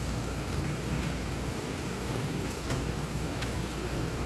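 A few faint clicks of small metal brake proportioning-valve parts being handled and fitted together by hand, over a steady hiss.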